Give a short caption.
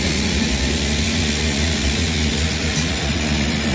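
NI Railways Class 4000 diesel multiple unit idling at the platform.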